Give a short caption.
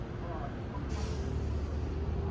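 City street traffic with passers-by talking, under a steady low rumble of engines.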